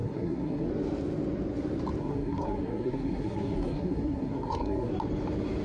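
Steady low mechanical hum, like an engine running, with a few faint short high blips and one sharp click about five seconds in.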